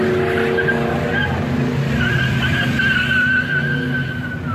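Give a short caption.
A car drifting, its tires squealing in a long wavering screech over the engine's high revs.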